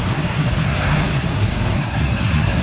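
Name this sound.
jet engine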